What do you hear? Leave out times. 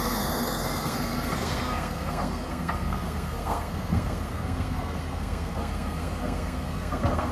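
Hyundai excavator's diesel engine and the dump truck's engine running steadily.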